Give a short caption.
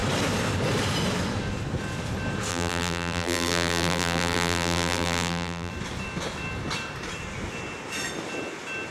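Double-stack intermodal freight train's well cars rolling past on a curve: a steady rumble of steel wheels on rail with high-pitched wheel squeal.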